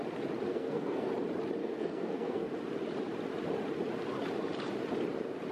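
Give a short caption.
Steady rushing noise of wind and rough river water as a passenger launch ploughs through the waves, its bow throwing spray.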